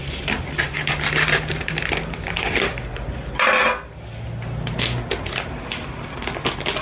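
A plastic-foil sweet packet crinkling and clicking in the hands as it is cut at with scissors: a run of small clicks and rustles, with one louder rustle about three and a half seconds in.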